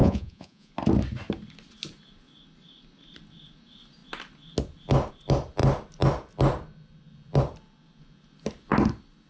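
A small brass-headed hammer tapping a screwdriver set against a corroded old Briggs & Stratton carburetor to free a stuck part. About a dozen sharp metal taps, several in quick succession in the middle.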